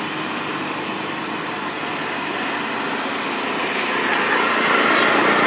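Steady outdoor background noise that grows louder from about three and a half seconds in.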